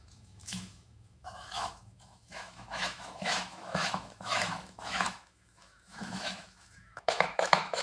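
Spoon beating besan (gram-flour) batter in a bowl: rhythmic wet stirring strokes, slow and spaced at first, then faster and louder from about seven seconds in as the flour turns into smooth batter.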